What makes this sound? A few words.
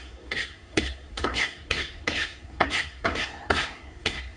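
stirring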